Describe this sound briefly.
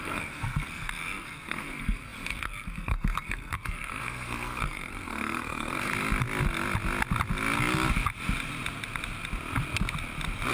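Motocross dirt bike engine revving up and down as it is ridden hard around a track, muffled through a mounted camera's housing, with wind rush and frequent knocks and rattles as the bike hits bumps and jumps.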